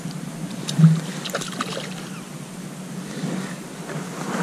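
A hooked crappie being reeled in on a spinning rod, with light scattered splashes and small clicks over a steady low background hum. There is one soft thump about a second in.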